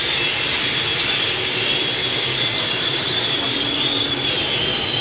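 Steam locomotive standing with steam hissing steadily, a thin high whine above it slowly dropping in pitch.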